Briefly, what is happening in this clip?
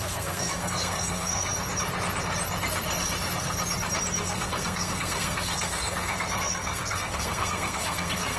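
Shantui crawler bulldozer's diesel engine running steadily under load, with a thin high squeal above it.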